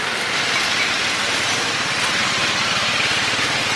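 Steady roadside traffic noise, an even hiss and rumble of passing vehicles with no distinct events.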